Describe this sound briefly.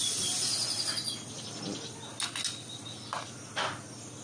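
Scattered knocks and clatters of hard objects being handled and moved about.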